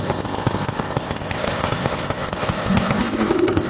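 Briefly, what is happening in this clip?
Stihl 070 two-stroke chainsaw running at high revs under load, its bar buried in a large log as it rips lengthwise along the grain.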